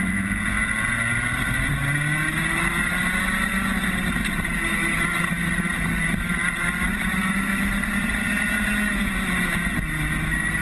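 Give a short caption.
Rotax Max 125 cc single-cylinder two-stroke kart engine heard onboard at speed, its pitch climbing along each straight and dropping off into each corner, again and again.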